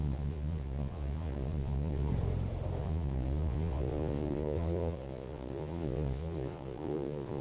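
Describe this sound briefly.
Dairy cows lowing.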